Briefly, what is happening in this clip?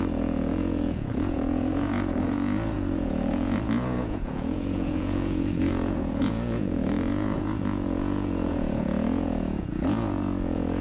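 2019 Honda CRF450R dirt bike's single-cylinder four-stroke engine pulling under load up a snowy hill climb, its revs rising and falling with the throttle. Scattered clattering knocks run through it.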